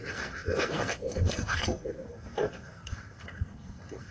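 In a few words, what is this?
wheel fitting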